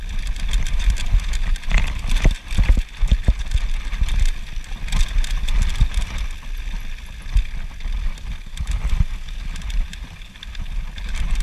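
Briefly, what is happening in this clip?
Mountain bike descending a rocky dirt trail: tyres crunching over gravel and stones, with frequent knocks and rattles from the bike and a low wind rumble on the microphone.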